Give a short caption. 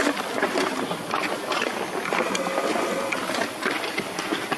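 Scattered light clicks, taps and rustles of monkeys moving and picking at stone and leaf litter, over a steady high hiss.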